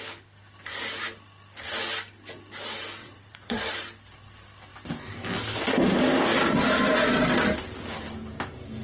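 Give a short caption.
Hand work on a pine shoe rack: a ratchet wrench clicking as it turns.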